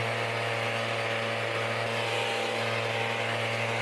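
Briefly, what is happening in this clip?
Festool Rotex RO 90 sander running steadily as it sands the edges of a wooden drawer front through a soft interface pad: an even motor hum with a higher whine over it.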